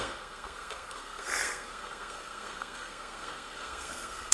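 A Skar SDR 12-inch subwoofer's low test tone dies out in the first moment as its voice coil burns out. What follows is quiet: a faint steady high whine, a short breath-like hiss about one and a half seconds in, and a single click near the end.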